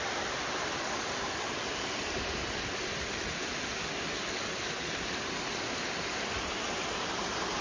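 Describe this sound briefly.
Steady rushing of a mountain stream, growing gradually louder.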